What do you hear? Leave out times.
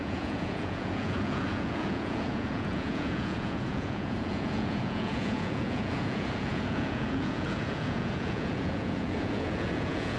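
Intermodal freight train of double-stack containers and highway trailers rolling past over a steel railway overpass: the steady, loud sound of its wheels running on the rails.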